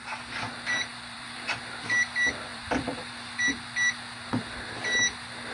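A multimeter's non-contact voltage tester giving about six short, high beeps, some in close pairs, the signal that it is picking up live voltage on the wiring. A few light clicks of handling fall between the beeps.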